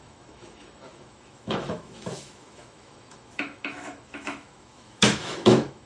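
A series of irregular knocks and handling bumps, about seven in all, with the two loudest close together near the end.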